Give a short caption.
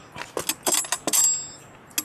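Small metal hardware (nuts, washers and bolts) clinking and clattering against each other and the aluminium rails of a chainsaw mill as the parts are picked up and fitted. The clinks come in several quick clusters, a few with a brief metallic ring.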